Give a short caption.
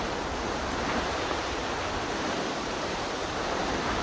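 Crystal Geyser, a cold-water geyser driven by carbon dioxide, erupting: a loud, steady rush of water jetting up and spraying back down.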